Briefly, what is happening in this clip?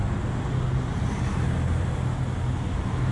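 City bus engines running at a bus stop amid road traffic: a steady low rumble as one bus passes and another idles while passengers board.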